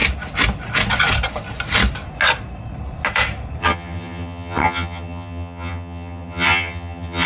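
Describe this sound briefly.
Chef's knife slicing a halved bitter melon into thin crescents on a wooden cutting board.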